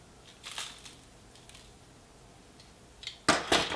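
A plastic food pouch being handled: mostly quiet with a few faint rustles, then a brief burst of sharp crackles and clicks near the end.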